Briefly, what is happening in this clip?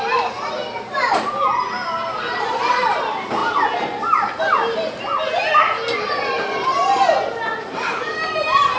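Many children's voices chattering and calling out at play, overlapping continuously.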